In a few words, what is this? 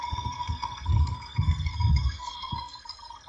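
wind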